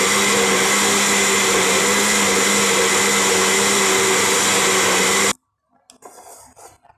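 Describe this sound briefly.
Countertop blender running at full speed, blending a thick banana, avocado and milk smoothie.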